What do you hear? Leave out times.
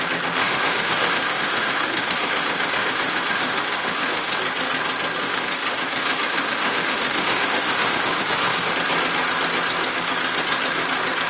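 Singer 66 treadle sewing machine stitching steadily at speed during free-motion quilting, the needle going rapidly up and down in an even mechanical rattle.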